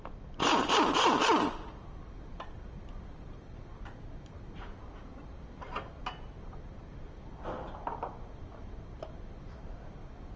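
Impact wrench hammering on the axle bolt at the centre of the front wheel hub in one loud burst of about a second, starting about half a second in. After it come scattered light metal clicks and knocks as the axle shaft is worked out of the hub.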